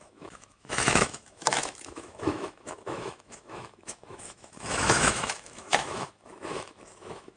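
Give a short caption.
Soft, frosty ice being bitten and chewed: repeated crunching bites and chews in short bursts with brief pauses between them.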